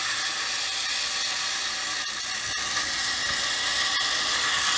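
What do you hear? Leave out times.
The battery-powered gyroscope wheel inside a Tightrope Walking Gyrobot toy spinning up toward full speed.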